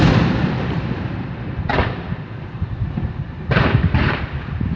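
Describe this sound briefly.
Aerial fireworks shells bursting one after another.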